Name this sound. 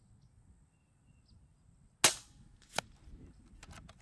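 air rifle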